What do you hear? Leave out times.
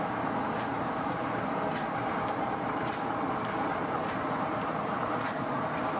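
Steam-driven sawmill machinery running steadily.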